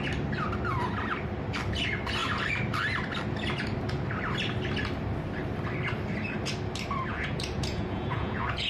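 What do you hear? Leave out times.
Several pet budgerigars chattering in a cage.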